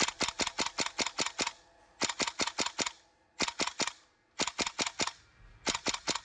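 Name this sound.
airsoft rifle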